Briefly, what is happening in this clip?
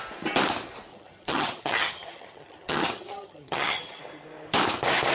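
Handgun fired in quick pairs and short strings while a shooter runs a practical shooting stage.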